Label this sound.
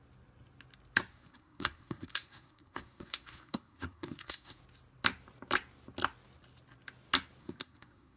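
slime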